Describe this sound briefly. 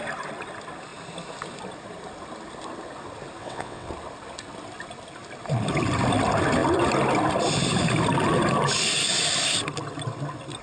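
Scuba diver's regulator heard underwater: two long bubbling exhalations.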